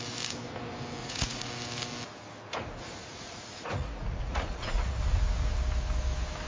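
Sharp metallic clicks and knocks over a steady machine hum. Then, from about four seconds in, a power torque tool's motor runs with a low, rumbling whir as it tightens a large bolt up toward torque.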